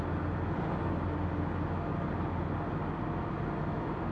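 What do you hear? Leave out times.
Diesel engines of Hitachi demolition excavators running steadily, a low drone with a faint hydraulic whine. A few knocks from the demolition work sound over it.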